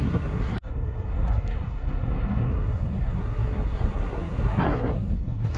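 Wind rushing over the helmet-mounted camera's microphone, with road noise, as an e-bike rolls fast down an asphalt road. The sound drops out for an instant about half a second in, and the wind swells briefly about four and a half seconds in.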